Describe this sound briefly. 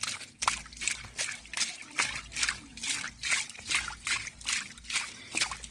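A hand scooping and flinging wet, watery mud out of a hole.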